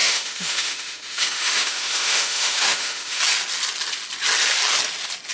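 Wrapping material rustling and crinkling in irregular surges as a gift-wrapped package is unwrapped by hand.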